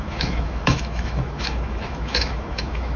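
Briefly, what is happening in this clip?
Handling noise from a handheld diagnostic scan tool being reassembled. Three sharp plastic clicks come as the new battery and its lead are fitted and pressed into place.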